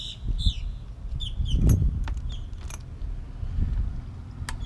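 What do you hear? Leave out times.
Wind rumbling on the microphone.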